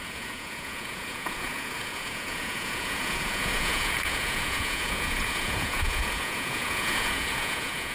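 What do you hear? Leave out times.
Whitewater rushing around a kayak running a rapid, with paddle strokes splashing in the current.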